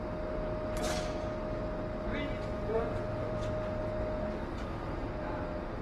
Spielfeld, Strass, Steiermark
austrian slovenian border, 10min stop, staff changes, holding mic out of the window.
Spielfeld, Austria, 16 November 2011